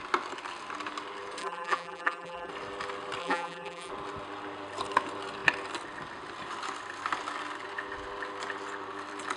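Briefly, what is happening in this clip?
Omega Juice Cube 300S horizontal slow juicer running with a steady hum while its auger crushes beet strips, with frequent irregular cracks and snaps as the pieces break up. The pulp regulator is set to maximum back pressure.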